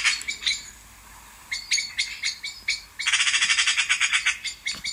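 Eurasian magpie chattering: scattered short, harsh notes, then about three seconds in a fast, even rattle of about a dozen notes a second lasting a second and a half.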